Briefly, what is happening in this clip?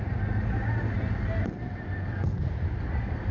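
Aerial fireworks shells bursting.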